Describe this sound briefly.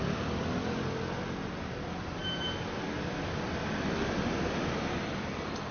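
City street traffic, with scooters and cars passing.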